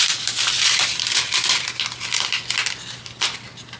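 Thin plastic bags crinkling and rustling in the hands with many quick, irregular clicks as diamond-painting drills are poured from their packet into a small storage bag; the crackle thins out near the end.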